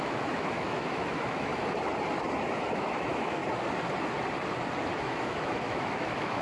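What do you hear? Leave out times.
Shallow rocky river rushing steadily over stones.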